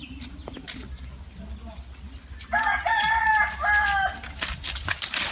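A rooster crowing once, about two and a half seconds in: one cock-a-doodle-doo of about a second in several linked notes. Before and after it, scattered light crackles and rustles, like paws and footsteps on dry leaves.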